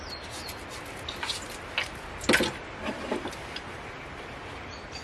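A small metal pot is handled and set down on a wooden table, with light clicks and a knock about two seconds in, the loudest sound. Small birds chirp faintly in the background.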